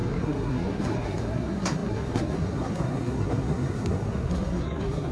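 Hong Kong double-decker electric tram running along its tracks: a steady low rumble, with a couple of sharp clicks about two seconds in.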